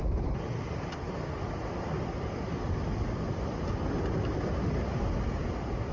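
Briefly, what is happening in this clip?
Steady low rumble of wind on the microphone and sea surf against the rocks.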